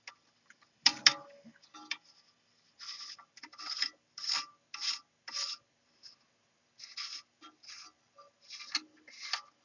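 Plastic nut being turned by hand onto the threads of a toilet fill valve, holding down its cap and lever assembly: a sharp knock about a second in, then a run of short rasping scrapes, one per turn of the hand.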